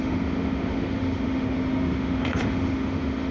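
Volvo truck's diesel engine running steadily at low speed, heard from inside the cab as a low rumble with a constant hum. A brief sharp click comes about two seconds in.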